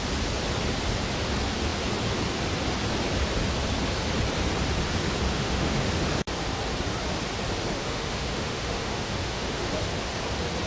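Steady rushing of a waterfall and stream, broken once by a momentary gap about two-thirds of the way through.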